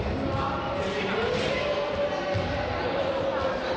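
Many students' voices chattering in a reverberant sports hall, with a ball bouncing on the hard floor several times.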